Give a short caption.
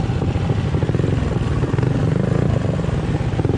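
Mini bike's small engine running close by.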